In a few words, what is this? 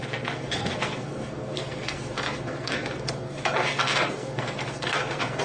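balloon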